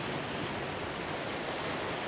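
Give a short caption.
Sea waves breaking and washing among rocks on a rocky shore: a steady surf hiss that swells a little as each wave breaks.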